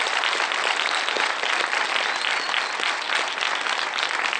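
A crowd applauding steadily, with many individual hand claps standing out.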